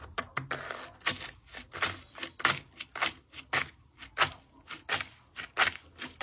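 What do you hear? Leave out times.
Thick yellow slime being kneaded and pressed by hand, giving a dense run of sticky crackles and pops as trapped air bursts.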